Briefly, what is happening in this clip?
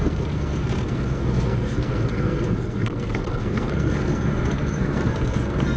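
Pickup truck driving on a gravel road, heard from inside the cab: a steady engine drone under tyre and road noise.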